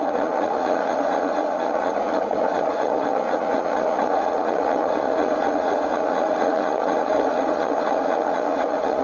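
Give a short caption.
Miniature ride-on railway train running steadily along its track: the even mechanical running noise of its drive and wheels on the rails.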